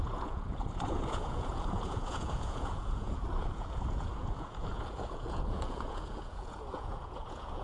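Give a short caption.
Steady rumbling wind noise on the microphone over water, with a few faint clicks.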